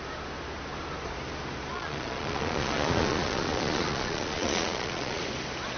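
Ocean surf washing up a sandy beach: a wave rushes in about halfway through, builds to its loudest, then eases off.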